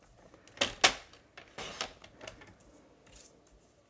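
Sliding-blade paper trimmer cutting a strip of specialty paper: sharp clicks of the blade carriage about a second in, a short scraping cut along the track, then lighter clicks and paper handling.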